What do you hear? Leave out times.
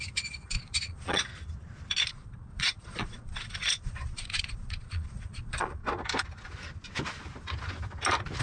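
Irregular metallic clicks and clinks from a spanner and steel brake hangers being bolted onto a 7.25-inch gauge steam locomotive's frame.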